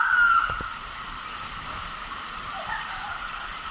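Steady rush of water sloshing along a water slide. In the first second there are a few short sounds that glide up and down in pitch.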